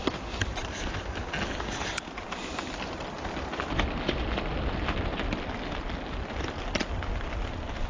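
Steady rain falling through the woods, with single drops tapping sharply and irregularly close by, over a low rumble of wind on the microphone.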